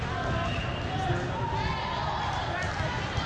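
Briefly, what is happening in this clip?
Busy multi-court volleyball hall: a constant din of many voices with scattered ball hits and bounces.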